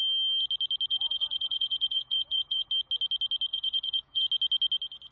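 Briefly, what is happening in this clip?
Spectra HR320 laser detector sounding its high-pitched audible tone as it picks up the rotary laser's beam.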